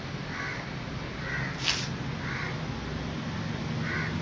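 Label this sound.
crow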